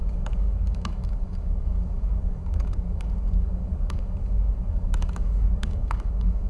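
Computer keyboard being typed on in short, irregular runs of key clicks, over a steady low hum.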